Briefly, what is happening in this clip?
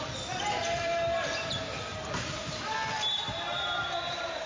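Volleyball being played in a large, echoing gym: players and spectators calling out and chattering, with thuds of the ball being hit during the rallies.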